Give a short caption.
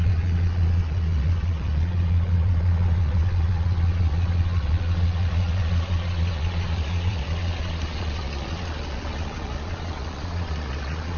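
Dodge Ram 3500 pickup's 6.7-litre Cummins diesel engine idling steadily.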